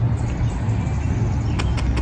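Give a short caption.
A steady low mechanical rumble.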